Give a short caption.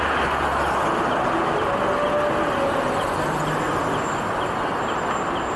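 Busy city street traffic: cars driving past a city bus, with indistinct voices of passers-by mixed in as a steady hubbub.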